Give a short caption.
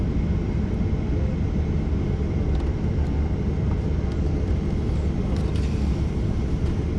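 Steady cabin rumble of a Boeing 737-800 with its CFM56-7B turbofans at idle while the aircraft holds almost still, heard inside the cabin, with a faint steady high whine on top.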